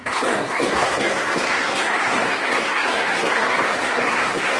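Audience applauding: dense, steady clapping that swells up just after the start.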